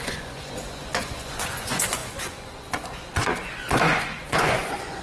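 About six sharp knocks and clunks, the loudest in the second half, from the painted hard pipe fittings being pushed into place on a wall-mounted vacuum canister and hose reel.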